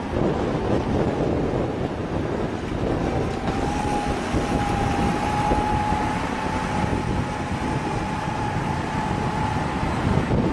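Farm tractor running under load as it pulls a scraper through the soil, a dense steady rumble. A steady whine joins about three and a half seconds in and holds for most of the rest.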